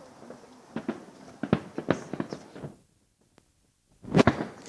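Fireworks bursting: a run of sharp bangs and crackles, then the sound drops out for about a second, then a loud cluster of bangs.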